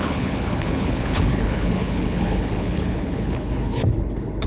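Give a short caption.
Car running at low speed, heard from inside the cabin as a steady low rumble.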